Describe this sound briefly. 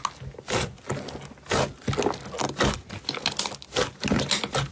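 Thick, glossy slime squeezed and pressed by hand, giving a fast, irregular run of sticky clicks, squelches and popping air pockets.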